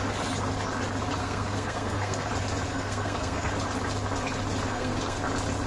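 Chicken adobo sauce boiling in an uncovered pan, a steady fine bubbling crackle as the liquid reduces, over a steady low hum.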